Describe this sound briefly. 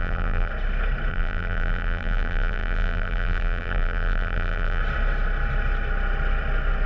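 Motorcycle engine running steadily at cruising speed, with road and wind noise.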